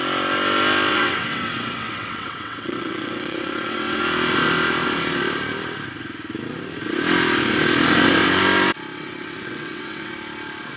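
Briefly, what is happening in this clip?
Dirt bike engine running under the rider, its revs rising and falling as it accelerates and shifts, with a rush of wind noise over the microphone during the faster stretches.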